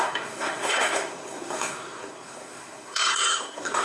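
Small glass measuring vessel knocking and clinking against a plastic bottle as liquid is poured from it: a few light knocks, then a sharper clink with a short ring about three seconds in.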